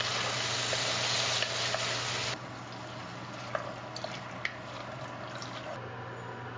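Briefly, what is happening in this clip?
Scallion, ginger and garlic sizzling and frying in hot oil in an enamelled pot while being stirred, over a steady low hum.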